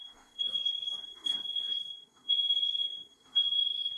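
Smoke alarm sounding: a loud, high, piercing beep about half a second long, repeating roughly once a second.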